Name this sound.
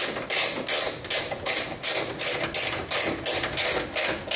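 ratchet wrench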